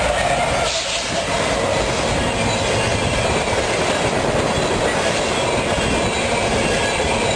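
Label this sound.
freight train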